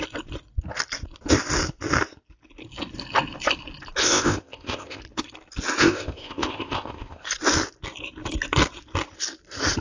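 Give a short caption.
Close-miked slurping and chewing of instant ramen noodles in spicy soup, in quick irregular bursts with short pauses between mouthfuls.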